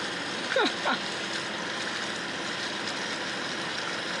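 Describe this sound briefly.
Steady rush of water in a fish tank, from the tank's flowing water and pump.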